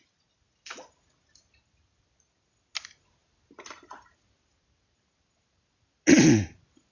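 Fishing rig being cast out: small splashes and plops as the baited line swings out and lands in the river, with a sharp click about two and a half seconds in and a louder short low thump near the end.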